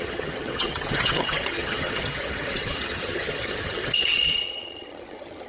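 Shallow mountain stream flowing and trickling over stones, with a few small knocks. About four seconds in comes a short, sharp ringing clink, and soon after the water sound cuts off suddenly.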